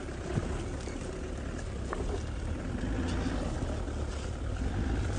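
Hyundai Galloper SUV's engine running at low revs as it crawls slowly over rocks, with a few small knocks of tyres on stone.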